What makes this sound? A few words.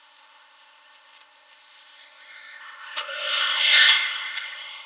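motorbike engine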